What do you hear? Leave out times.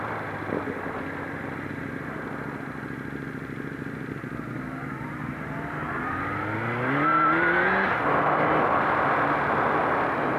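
Motorcycle engine, a Suzuki GSX-R 750 inline-four, heard from the rider's helmet. It runs at low revs while rolling along.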